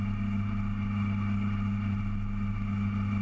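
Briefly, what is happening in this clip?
Sport-touring motorcycle engine running at a steady cruise, a continuous drone.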